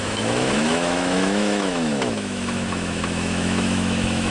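Off-road truck's engine revving under load on a slushy snow climb: the pitch rises about a second in, peaks, and drops back within about a second to a steady lower run.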